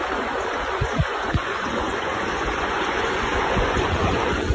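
Shallow stream running steadily over rocks in a riffle, with a few faint low thumps about a second in.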